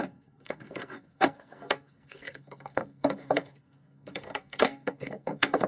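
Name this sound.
hammer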